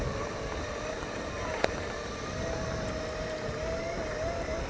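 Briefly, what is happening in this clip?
Segway's electric drive motors whining steadily over ground rumble as it is ridden.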